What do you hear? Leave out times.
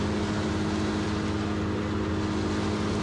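Wood chipper's engine running steadily at high speed while brush is fed through it by hand, the cutter chewing branches into chips.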